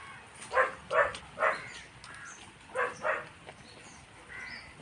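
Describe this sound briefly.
Crows cawing.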